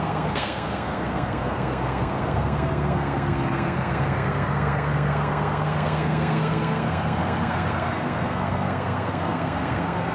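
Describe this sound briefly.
Narrow-body twinjet airliner touching down and rolling out, a steady jet-engine rush.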